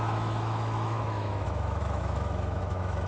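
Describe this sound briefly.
Engine of a small motorized snow-and-swamp towing vehicle running steadily while it drives over snow pulling a loaded sled.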